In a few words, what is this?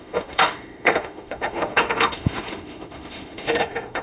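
hand tool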